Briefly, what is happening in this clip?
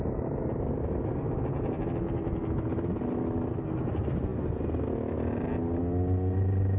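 Two-stroke dirt bike engines running and revving, their pitch rising and falling, over a steady rush of riding noise.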